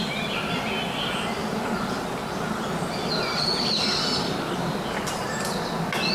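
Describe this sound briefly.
Red-billed leiothrix (Pekin robin) giving its shrill calls from cover in several bouts.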